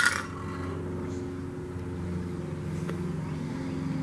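A brief, loud clatter of metal parts being handled on a wooden workbench, then a steady low hum with several held tones.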